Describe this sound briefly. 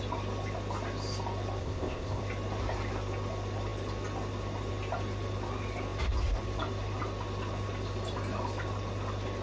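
Aquarium water and equipment running: a steady low hum with faint trickling water and scattered small ticks.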